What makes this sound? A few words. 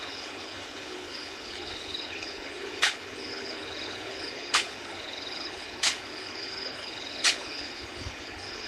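shovel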